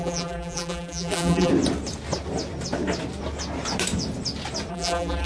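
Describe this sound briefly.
Sledgehammer blows on red-hot car-axle steel held on an anvil, driven through a tongs-held hot set.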